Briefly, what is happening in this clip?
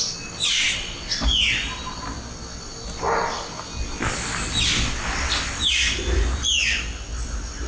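Forest ambience: scattered bird calls, short falling whistles and chirps, over steady high insect trilling.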